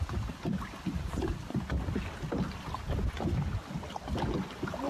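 Wind rumbling on the microphone, with irregular light clicks and knocks several times a second while a fish is reeled in from a bass boat's deck.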